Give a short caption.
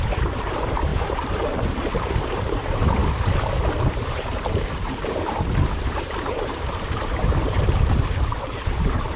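Wind blowing on the microphone over water rushing and splashing along the hull of a Hobie Adventure Island sailing kayak under way.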